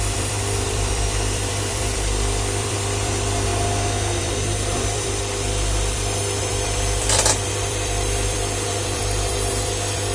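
Bosch Classixx 6 front-loading washing machine running its wash, the drum turning a pillow through heavy suds with a steady motor hum and whine. A brief noise about seven seconds in.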